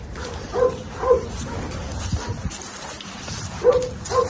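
A dog barking: five short, sharp barks, three in quick succession at the start and two more about four seconds in.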